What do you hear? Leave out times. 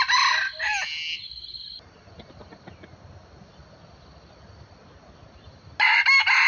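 Red junglefowl roosters crowing.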